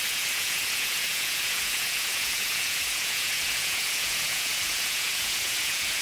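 Tofu cubes frying in hot oil in a wok: a loud, steady sizzle.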